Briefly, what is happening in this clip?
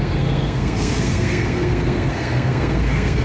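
Steady low background rumble with a few short, faint high-pitched squeaks over it.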